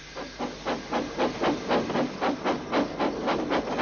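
Steam locomotive chuffing steadily as it pulls its train, about five exhaust puffs a second.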